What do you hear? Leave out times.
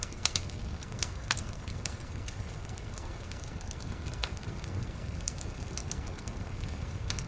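Fireplace crackling, with scattered sharp pops, over a steady hiss of rain and a low rumble.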